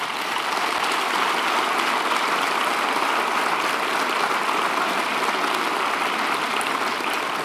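Large auditorium audience of several hundred applauding: dense, steady clapping that breaks out at once and holds.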